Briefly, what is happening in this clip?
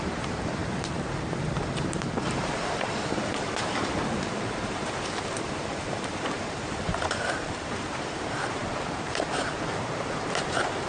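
A wood fire crackles over a steady hiss, with scattered sharp pops and knife cuts on a wooden board, about a dozen clicks at uneven intervals.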